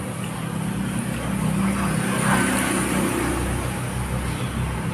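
A low, steady motor hum that grows louder from about a second in.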